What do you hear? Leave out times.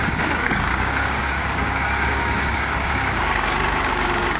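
New Holland 3630 tractor's three-cylinder diesel engine running steadily.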